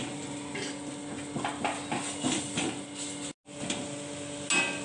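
Metal spatula striking a dosa tawa once near the end, a sharp clink, as the chickpea batter cake is flipped, over a steady low hum.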